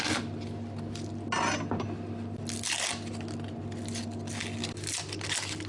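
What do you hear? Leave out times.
A chef's knife cutting through a yellow onion on a plastic cutting board, with several sharp knocks as the blade meets the board. The dry, papery onion skin is peeled off by hand between the cuts.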